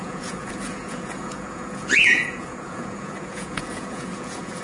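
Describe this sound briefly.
Cockatiel giving short, rising calls.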